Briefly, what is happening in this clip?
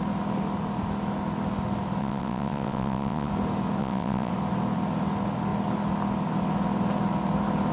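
Steady low hum with hiss: the background noise of an old tape recording of a talk. It is unbroken and rises slightly in level.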